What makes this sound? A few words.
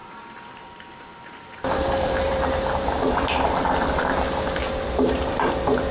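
simmering curry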